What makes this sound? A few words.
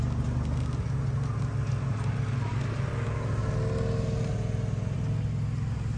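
vehicle engine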